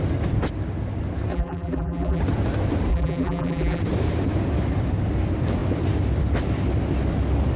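A flock of feral pigeons feeding and flapping close by over a steady low street rumble, with one sharp click a little under half a second in.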